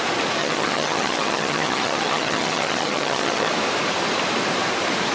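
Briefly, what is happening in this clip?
Steady rushing of a forest stream, an even hiss that never changes, with a faint steady high tone above it.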